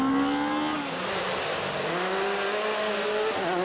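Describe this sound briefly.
Small rally cars, a Peugeot 106 and a Citroën C2 among them, passing one after another at full throttle on tarmac stages. Their engines rev up hard and drop back on each gear change or lift, over and over.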